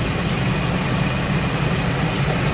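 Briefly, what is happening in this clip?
Steady low hum with an even hiss over it, from a stovetop frying pan of salted water heating with bok choy stems in it.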